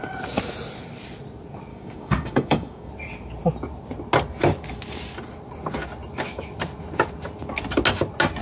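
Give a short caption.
Irregular clicks and knocks of hand tools working on the plastic and metal parts of a car's automatic gear shifter assembly, opened up because the shifter is broken and jammed.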